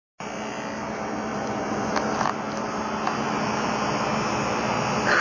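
Electric hair clippers running with a steady buzz while cutting hair close to the scalp. A short, louder sound comes just before the end.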